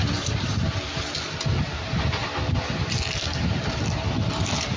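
Irregular soft thumps and light rustling, scratching ticks as kittens scramble and pounce on a plastic floor mat, batting at a dangled toy.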